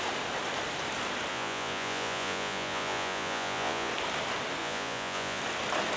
Punto Franco Nord, Trieste, Italy - intense rain in hall
waiting for the rain to end
(SD702, AT BP4025)